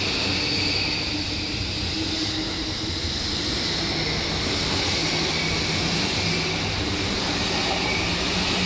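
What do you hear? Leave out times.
JR East E235 series 1000 electric train pulling out of the station: the motor whine rises in pitch early on over the steady noise of the wheels on the rails.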